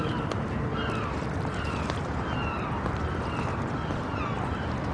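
Seagulls calling over a steady waterfront wash of water and distant city noise, the calls short and falling in pitch, about two a second.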